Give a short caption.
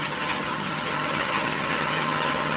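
A steady, noisy drone with a faint high tone running through it, slowly growing louder, played through a television's speaker.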